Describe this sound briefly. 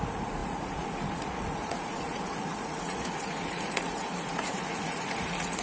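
Thick curry sizzling and bubbling in a nonstick wok on an induction cooktop while a steel spoon stirs it.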